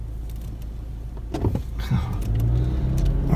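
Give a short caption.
Car engine idling at a standstill, heard from inside the cabin as a steady low rumble.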